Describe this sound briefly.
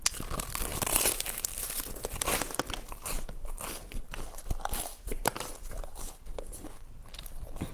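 Close-miked biting and chewing of a soft filled bun with a crumbly crust topping: crisp crumb crunches and wet chewing sounds, irregular and continuous.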